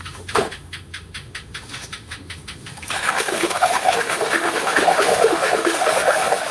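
A hand scrubbing and swishing a plastic toy train in a basin of muddy water, giving sloshing and splashing. It is quieter at first, with a run of faint ticks, then turns into loud, continuous splashing about three seconds in as the toy is worked vigorously under the water.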